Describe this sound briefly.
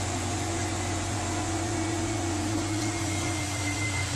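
VFD-driven spindle motor of a desktop CNC engraver winding down: its whine falls slowly and steadily in pitch, over a steady electrical hum.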